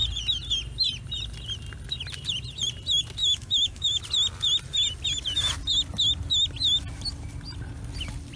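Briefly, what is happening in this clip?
Several ducklings peeping: rapid runs of short, high-pitched peeps in bouts, broken by brief pauses.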